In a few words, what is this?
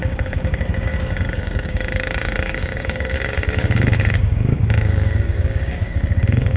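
boat engine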